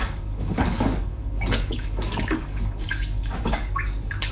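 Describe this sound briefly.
Hands washing fruit in a stainless-steel sink full of water: irregular small splashes and drips as the fruit is rubbed and lifted.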